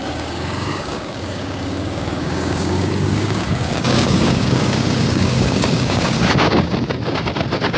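Motorcycle engine running as the bike moves off and gathers speed, growing louder. From about two-thirds of the way through, wind buffets the microphone in rapid gusts.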